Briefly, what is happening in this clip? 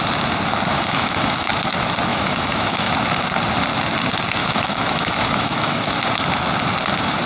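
Brush pile of green juniper bushes burning: a steady hiss of flame with frequent sharp crackles and pops throughout.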